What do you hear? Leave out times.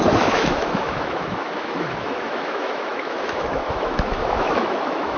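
Shallow river running over a stony bed.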